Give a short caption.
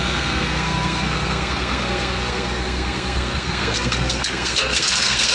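Truck engine running steadily.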